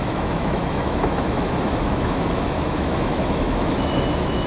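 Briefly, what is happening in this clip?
Heavy demolition machine's diesel engine running steadily while it works on a scrapped train car.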